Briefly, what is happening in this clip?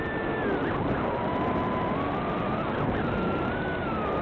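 Realacc Swallow 130 FPV racing quadcopter's brushless motors whining as it flies, the pitch rising and falling with the throttle, heard through the quad's own video-transmitter microphone under a heavy, thin-sounding hiss.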